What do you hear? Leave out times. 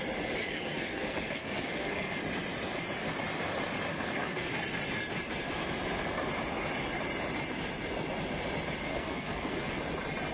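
Freight train hauled by a 2TE116 diesel locomotive approaching and passing close by.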